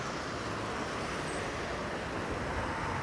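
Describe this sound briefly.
Road traffic on the street: cars passing one after another, each swelling and fading, over a steady low engine hum.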